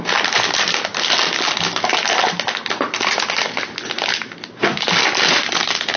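Metallic foil blind bag crinkling and crackling steadily as it is handled and opened by hand, with a short pause about two-thirds of the way through.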